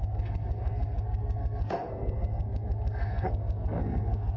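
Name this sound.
truck engine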